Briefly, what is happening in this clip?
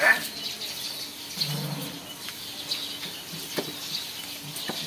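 Caged common hill mynas calling.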